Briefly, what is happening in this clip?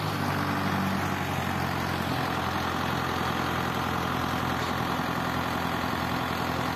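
Kirloskar diesel engine on a tractor running at idle.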